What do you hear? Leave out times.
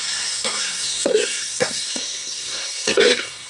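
Chopped goat intestine (boti) frying with onion and tomato in a large metal pot, sizzling, while a perforated metal ladle stirs it in repeated, irregular scraping strokes against the pot.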